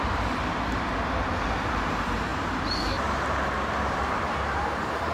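Steady city street traffic: car engines and tyres on the road. A brief high chirp comes about halfway through.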